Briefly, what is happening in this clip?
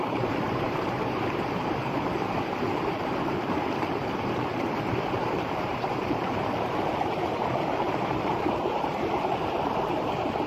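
Shallow mountain stream rushing over rocks and small cascades, a steady even rush of water.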